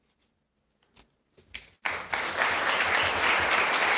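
Audience applauding: the clapping starts suddenly about halfway through, after a couple of seconds of near quiet with a few faint clicks, and then carries on steadily.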